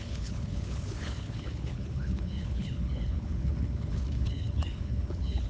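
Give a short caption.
Two dogs scuffling in loose garden dirt and tugging at a stick: soft rustles, scrapes and scattered small clicks. Birds chirp faintly several times.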